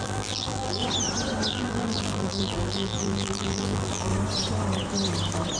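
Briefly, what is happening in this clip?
A chorus of small birds chirping.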